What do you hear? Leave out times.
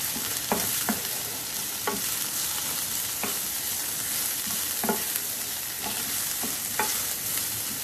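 Sorrel leaves and chopped shallot sizzling in oil in a frying pan, a steady hiss with scattered light taps and scrapes of a wooden spatula stirring them against the pan.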